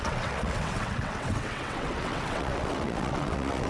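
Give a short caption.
Wind buffeting the microphone over water rushing past the hull of an Impulse 26 sailboat under sail: a steady, rough noise with an uneven low rumble.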